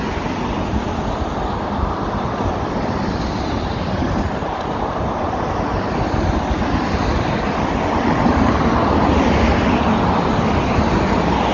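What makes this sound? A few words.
road traffic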